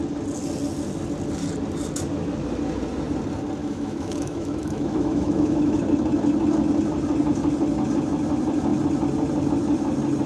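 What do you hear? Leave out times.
A small electric motor runs with a steady, rattly hum in a machine workshop.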